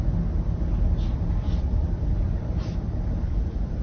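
Low steady rumble of a Kia car's engine and tyres heard inside the cabin as it creeps forward at low speed, with a few faint brief higher noises.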